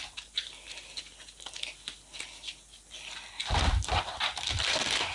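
Tarot cards being shuffled by hand: faint rustling and light clicks of card on card, growing louder about three and a half seconds in as the deck is handled more firmly.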